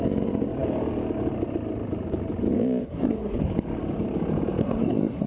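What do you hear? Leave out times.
Dirt bike engine heard from on the bike, revving up and down continually as it picks its way over rough rock at low speed.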